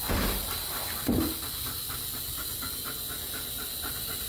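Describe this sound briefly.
Hair dryer blowing with a steady hiss, aimed at a dog's face.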